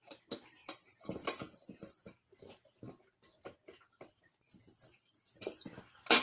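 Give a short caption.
Irregular small clicks, taps and knocks as a screwdriver and hands work the ceiling fan's plastic canopy and metal mounting hardware.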